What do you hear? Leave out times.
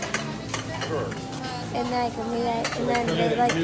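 Busy restaurant kitchen at service: plates and utensils clinking and clattering over a steady sizzle of frying.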